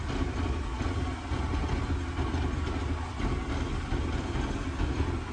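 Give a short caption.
Small fishing boat's engine running steadily underway, a continuous low rumble with a rushing haze of wind and water over it.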